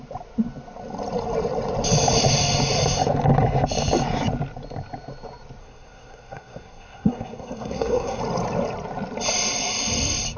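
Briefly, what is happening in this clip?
Scuba diver breathing through a regulator underwater.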